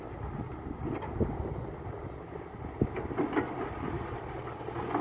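Kato crawler excavator's diesel engine running steadily as the machine swings and works its boom. From about three seconds in come a run of sharp knocks and clanks.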